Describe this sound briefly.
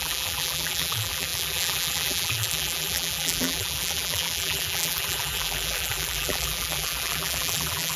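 Marinated chicken pieces sizzling as they fry in hot oil in a non-stick pan.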